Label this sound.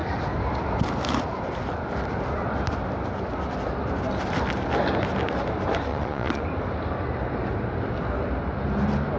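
street traffic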